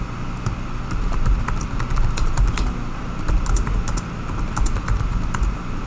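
Typing on a computer keyboard: quiet, irregular clicking keystrokes, over a faint low steady hum.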